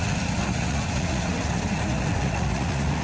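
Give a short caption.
Kubota DC-70 combine harvester's diesel engine running steadily while the machine cuts rice.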